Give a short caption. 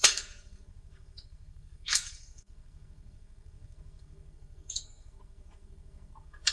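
A handful of short sharp clicks and knocks.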